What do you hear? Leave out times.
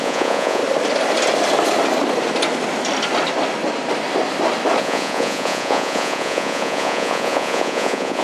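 Empty open-top coal cars of a freight train rolling past on a downgrade: a steady rumble and rattle of steel wheels clicking over the rail joints.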